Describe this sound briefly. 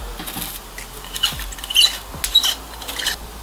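Plastic cling film being pulled off its roll and spread over a wooden cutting board, crackling and crinkling in quick irregular clicks.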